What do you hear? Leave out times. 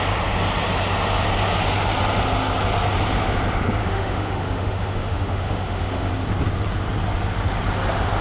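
Cat 568 shovel logger's diesel engine running steadily.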